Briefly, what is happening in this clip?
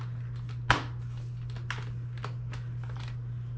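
Plastic clips of a Samsung Chromebook XE303C12's bottom case snapping into place as the cover is pressed back on, with lighter ticks of plastic being handled in between.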